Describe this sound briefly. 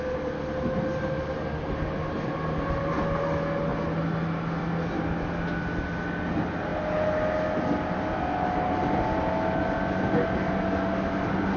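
JR East 205-0 series electric train running, heard inside a motor car: the steady rumble of the wheels on the rails under a faint motor and gear whine that climbs slowly in pitch as the train gains speed.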